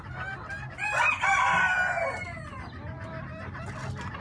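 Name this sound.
chicken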